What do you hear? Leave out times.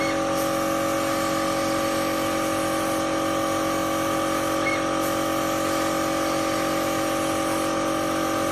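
Automatic pattern sewing machine with a laser head running while it stitches pocket flaps held in a template frame: a steady mechanical hum with several held tones.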